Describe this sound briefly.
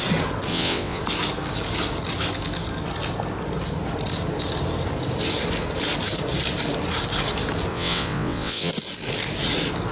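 Hands rubbing and patting colored craft sand onto a sticky sand-art sheet.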